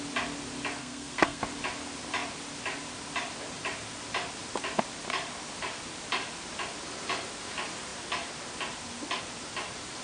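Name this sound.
clock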